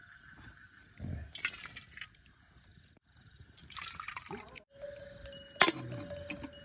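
A steel ladle scooping and pouring thick curry into a steel bowl, with wet splashing, in short spells. A single sharp metal clank, the loudest sound, comes a little before the end.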